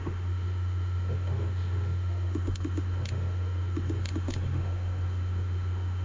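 Steady low electrical hum from the recording setup, with a faint high whine. Partway through comes a scatter of sharp computer clicks, from mouse and keyboard, as lines are picked in the drawing program.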